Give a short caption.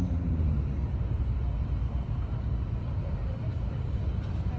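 Busy city street traffic: a steady low rumble of cars, motorcycles and buses.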